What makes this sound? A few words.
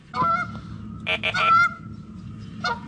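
goose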